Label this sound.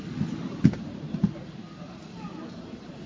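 roller skates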